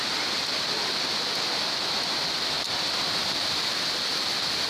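Steady rush of fountain water jets splashing into a pool, with a single sharp click about two and a half seconds in.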